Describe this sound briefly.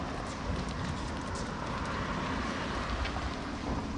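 Footsteps on a paved street.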